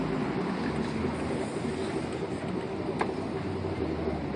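Steady rumble of city street traffic, with one sharp click about three seconds in.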